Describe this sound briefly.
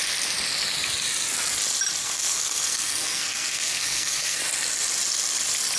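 Steady sizzle of food frying in hot oil.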